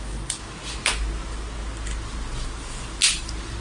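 Three short, sharp clicks against a faint room hum, the loudest a little after three seconds in.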